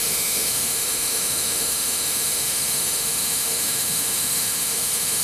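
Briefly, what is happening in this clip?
3Doodler 3D pen's drive motor and gears running steadily as it feeds and extrudes plastic filament.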